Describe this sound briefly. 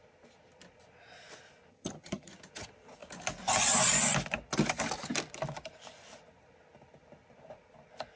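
Cardstock being slid and positioned on a Westcott Carbo Titanium paper trimmer, with scattered light taps and clicks.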